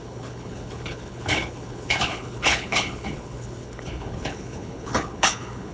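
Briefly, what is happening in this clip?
Scattered light clicks and taps as a GE dishwasher's bottom kick panel is handled and set against the unit. Beneath them is a faint steady low hum from the dishwasher while it fills with water.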